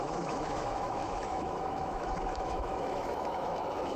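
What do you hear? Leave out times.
Small 1/10-scale RC Toyota Land Cruiser crawler driving through muddy water, its tyres churning and splashing, with a steady whine from its electric motor.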